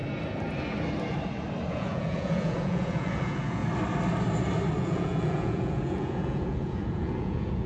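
An aircraft passes low overhead: a loud, steady engine roar that builds over the first three seconds and then holds.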